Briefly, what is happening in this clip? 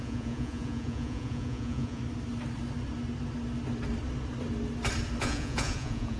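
Doosan 140W-5 wheeled excavator's diesel engine running steadily, heard from the cab.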